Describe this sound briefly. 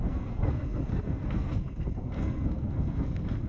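Wind buffeting a GoPro Max action camera's microphone as a mountain bike rides fast down a dirt trail: a loud, steady low rumble with many small clicks and knocks from the bike rattling over the ground.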